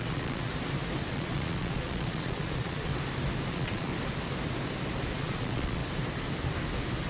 Soundscapes > Nature
A six minute rainshower and thunder booming and rumbling soundtrack.